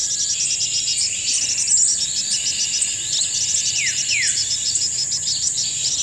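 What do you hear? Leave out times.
Tropical forest insects sing in a steady high hiss.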